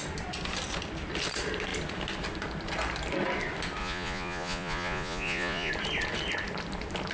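Metal spatula scraping and clicking against an iron kadhai as potato pieces are stirred, over a steady sizzling hiss from the cooking pan; one sharp clack about one and a half seconds in. A few faint high chirps around five and a half seconds in.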